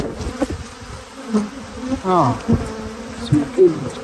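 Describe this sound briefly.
Agitated honey bees buzzing around an opened hive, several flying close past the microphone with quick falling buzzes, along with a few light clicks or knocks. The colony is irritated but, to the beekeeper, does not sound queenless.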